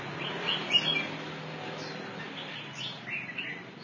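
Short high-pitched animal chirps, coming in quick little groups, over a steady low background noise.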